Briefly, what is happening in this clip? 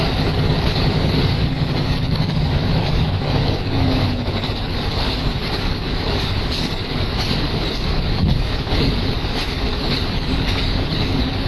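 Diesel railcar running at speed, heard from inside the car: a steady engine drone over a constant rush of wheel, rail and wind noise.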